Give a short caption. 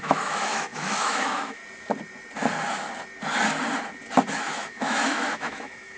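Hand sanding block rubbed back and forth over a freshly CNC-resurfaced wooden spoil-board table, knocking off the fuzz left by the cutter.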